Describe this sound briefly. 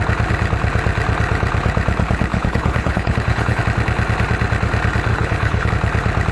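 Ursus C330 tractor's two-cylinder diesel engine running steadily on the move, heard from on board, with an even, fast beat of firing pulses.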